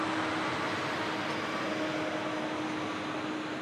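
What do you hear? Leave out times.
Hi-rail crane truck travelling along the railroad track, its backup alarm beeping at an even pace as it comes closer, over a steady engine and wheel hum.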